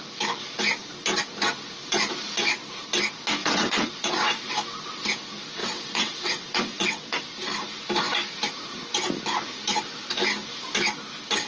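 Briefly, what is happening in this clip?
Steel spoon stirring a crumbly khees (colostrum curd) mixture in a metal kadhai, knocking and scraping against the pan as it is roasted.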